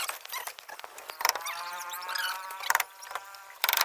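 A hammer knocking on wooden shuttering boards, a few separate blows. In the middle, a long pitched call lasting over a second sounds in the background.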